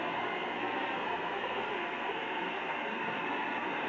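Propane hand torch burning with a steady, even rushing hiss while its flame melts aluminum repair rod onto a cast aluminum compressor head.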